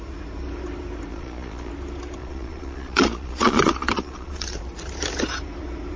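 Clear plastic blister-tray packaging clicking and crackling as a small metal-framed figure accessory, a miniature school chair, is pulled out of it. One sharp click about two and a half seconds in, a quick cluster of clicks and rustles right after, then a few fainter ones, over a low steady hum.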